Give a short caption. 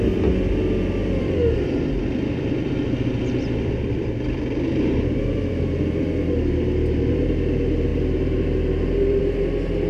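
JCB 541-70 Agri Pro telehandler's diesel engine running steadily under load while the boom and bucket are worked, its pitch rising and falling.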